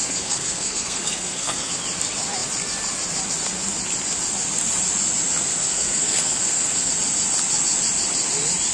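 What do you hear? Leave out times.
A steady, high-pitched chorus of insects, a continuous shrill buzz with a fast, even pulse.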